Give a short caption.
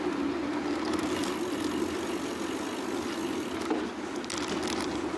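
Steady rolling noise of a bicycle being ridden on a road.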